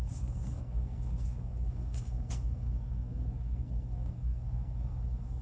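A steady low hum and rumble, with a few faint light clicks about half a second and one and a half seconds in.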